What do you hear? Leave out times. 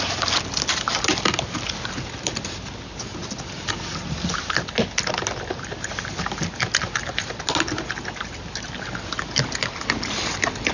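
A raccoon eating among peanut shells on a wooden deck: irregular crunching and clicking.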